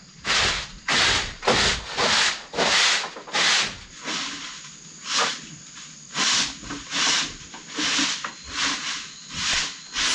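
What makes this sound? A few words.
footsteps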